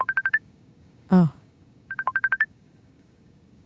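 Facebook incoming video-call ringtone: a rapid run of short high beeps, then a second run about a second and a half later.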